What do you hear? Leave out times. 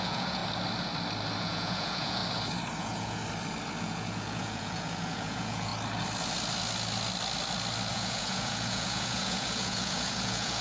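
Massey Ferguson 165 tractor running steadily under load while driving a wheat straw chopper through stubble, the engine's hum and the chopper's noise together.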